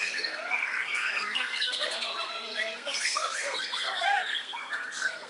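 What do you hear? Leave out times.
Several white-rumped shamas singing at once, their whistles, chirps and harsh notes overlapping in a dense, unbroken chorus.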